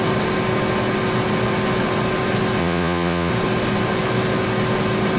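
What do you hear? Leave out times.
Steady background hum and hiss with a few faint steady tones, unchanging throughout: room tone.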